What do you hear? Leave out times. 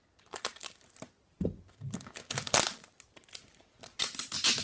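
Packaging crinkling and tearing by hand in irregular bursts, as a wrapped gift is pulled open.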